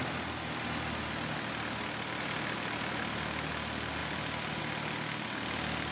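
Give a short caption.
Tractor-driven wheat thresher running steadily: a dense, unbroken machine noise with an even hum and a low rumble.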